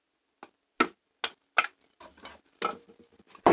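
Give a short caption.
Wooden baton knocking on the spine of an MTech full-tang fixed-blade knife, driving it down through a pine board: a long series of sharp knocks, some single and some in quick runs, with stretches of rough cracking as the blade splits the wood.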